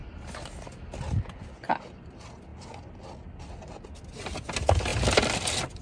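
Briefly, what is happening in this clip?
Someone eating truffle fries: a few light handling clicks from the open fry carton.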